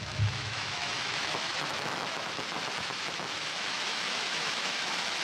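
Aerial fireworks crackling densely: a steady hiss of countless tiny pops from crackling stars, after two low thumps in the first half second.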